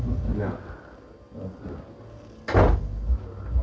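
A single sharp knock, like a wooden cabinet door or drawer shutting, close by about three seconds in, amid faint voices and low room noise.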